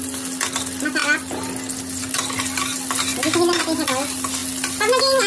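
Chopped garlic sizzling in hot cooking oil in a stainless steel frying pan, stirred with a metal spoon that scrapes and clicks against the pan.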